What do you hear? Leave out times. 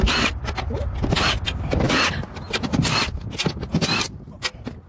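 Metal hand tools clanking, clicking and scraping against the steel floor plate of a mini excavator's cab while its bolts are undone, in an irregular run of knocks and a few longer scrapes.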